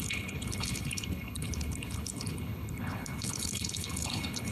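Tap water running and splashing over a glass test tube held under the faucet, cooling the tube just after boiling it, with a steady patter of drops into the sink that gets busier near the end.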